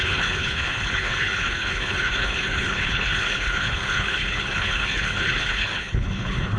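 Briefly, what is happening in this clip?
Wind rushing over a helmet-mounted camera on a motorcycle at highway speed, with the bike's engine droning steadily underneath. The wind noise drops briefly a few times, as when the rider turns his head.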